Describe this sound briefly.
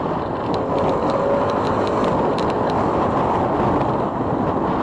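Riding noise from a motorcycle-mounted camera.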